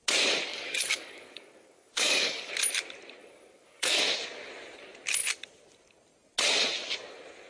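Scoped hunting rifle fired four times in quick succession, about two seconds apart, each loud shot with a decaying tail. After each of the first three shots comes a pair of short sharp cracks under a second later.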